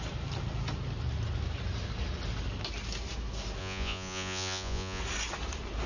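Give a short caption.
Sand poured from a plastic bucket into a planting pot around a tree's roots, with gritty crunching and scraping. A steady low rumble runs underneath.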